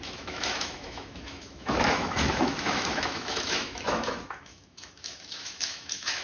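Plastic wrappers of frozen tilapia fillets crinkling in scattered bursts as they are torn and cut open, with a few small clicks and knocks of handling.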